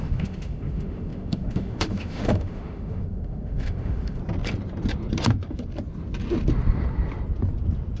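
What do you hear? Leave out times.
Scattered knocks, thumps and light metallic clinks as a person climbs about the deck of a small fibreglass sailboat and handles its rigging hardware, over a steady low rumble.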